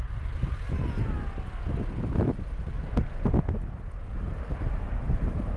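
Airbus A330-300 jet engines at takeoff thrust: a loud, uneven low rumble as the airliner rolls down the runway and lifts off, with a whine that falls in pitch about half a second in.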